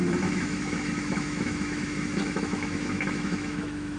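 Hookah bubbling steadily as smoke is drawn through a glass hose and mouthpiece, the water in the base gurgling without a break.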